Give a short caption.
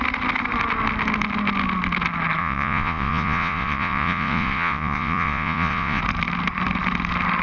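Racing kart engine heard onboard, its note climbing as it accelerates and dropping sharply as it slows for corners, several times over, over a steady rush of wind and road noise.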